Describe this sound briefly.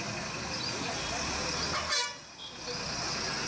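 Busy street sound.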